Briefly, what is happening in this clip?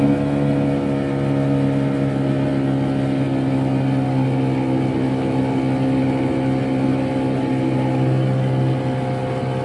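Fishing boat's engine running steadily.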